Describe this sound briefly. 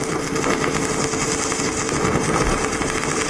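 Stick-welding arc of an ENi55 (ENiFe-CI, 55% nickel) cast iron electrode crackling steadily while beads are run on cast iron, with a steady low hum underneath.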